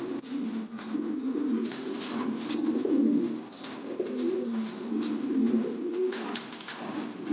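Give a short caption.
King pigeons cooing: low, rolling coos follow one another and overlap almost without a break. This is the cooing that goes with a male's puffed-up, tail-fanned display.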